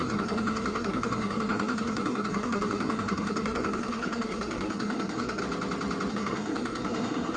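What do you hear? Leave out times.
Ricoma MT-2002-8S multi-needle embroidery machine running, its needle stitching rapidly through a hooped towel in a fast, steady mechanical rattle.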